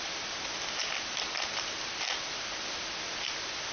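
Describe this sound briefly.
Plastic layers of a 3x3x7 cuboid puzzle cube being turned through an edge-cycling algorithm.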